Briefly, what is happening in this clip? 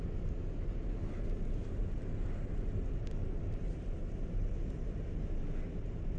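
Car driving along a road, heard from inside the cabin: a steady low rumble of engine and tyre noise, with a few faint clicks.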